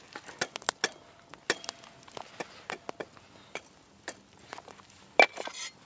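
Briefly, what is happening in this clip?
Open wood campfire crackling.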